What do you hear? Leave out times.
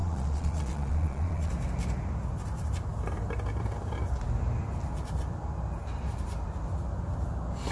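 Pencil scratching in short strokes along a wooden walking stick, tracing the edges of spiral-wound electrical tape, over a steady low rumble.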